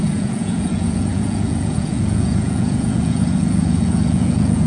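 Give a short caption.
Diesel freight locomotives rumbling in the distance as a train approaches, the steady low rumble slowly growing louder.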